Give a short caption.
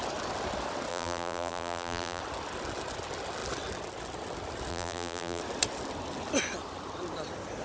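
Road traffic heard from a moving bicycle: car engines and tyre noise as a continuous rumble, swelling early on and easing later.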